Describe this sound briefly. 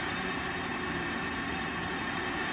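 A 113 series electric train standing at the platform.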